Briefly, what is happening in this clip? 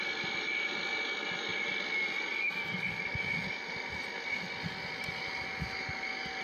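Yaesu FRG-7 shortwave receiver hissing with band static through its speaker, with several steady heterodyne whistles.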